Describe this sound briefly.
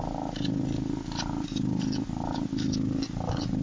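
Kitten purring steadily.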